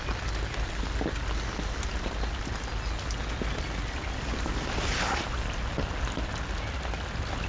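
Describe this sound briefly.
Steady rain, with single drops ticking sharply on the fishing umbrella overhead and pattering on the lake surface.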